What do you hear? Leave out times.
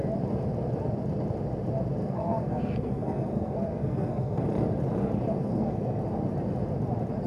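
Steady low rumbling noise, with faint voices now and then.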